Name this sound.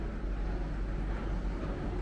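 metro station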